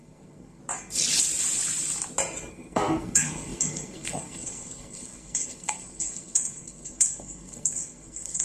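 Water splashing into a steel bowl of red lentils about half a second in, then a run of short wet swishes and light knocks against the steel as the lentils are rubbed by hand to wash them.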